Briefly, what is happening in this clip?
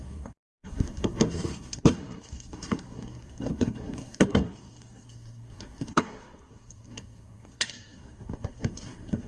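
Hands working a torx screwdriver and flexing the plastic wheel-arch liner of a Fiat Punto: irregular clicks, taps and knocks of plastic and metal, with scraping between them.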